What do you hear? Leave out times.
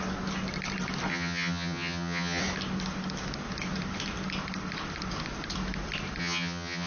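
Dog licking leftover peanut butter off a plate held out to it: a rapid, irregular run of wet licking clicks and smacks, over a low steady hum.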